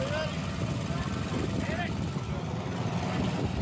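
Steady, loud rumbling outdoor noise with faint scattered voices of onlookers.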